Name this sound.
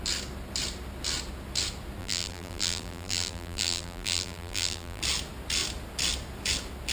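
ratchet wrench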